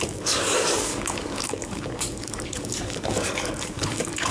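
Hand-eating: fingers squishing rice mixed with egg masala and dal against metal plates, and mouths chewing, giving soft, irregular wet clicks and squelches.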